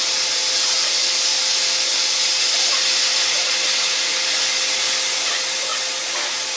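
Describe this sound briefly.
Steady hiss of assist gas jetting from a laser cutting head's nozzle as it cuts sheet metal.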